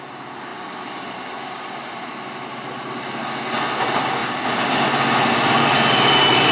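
Freightliner Class 66 diesel-electric locomotive approaching with a container train: its two-stroke V12 diesel engine and the train running on the rails grow steadily louder as it draws close. A thin high tone joins near the end.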